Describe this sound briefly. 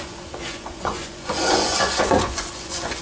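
Salted chunks of pork fat (salo) being moved by hand on a wooden cutting board: scattered soft knocks and rubbing.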